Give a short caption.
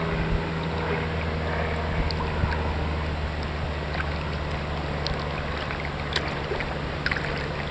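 A boat's motor humming steadily at low idle, with small knocks and splashes of water around the hull.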